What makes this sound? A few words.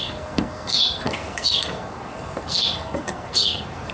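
electric drill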